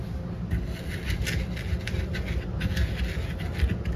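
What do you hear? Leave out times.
Wooden pestle crushing and grinding red bird's eye chilies, garlic and salt in a wooden cobek mortar.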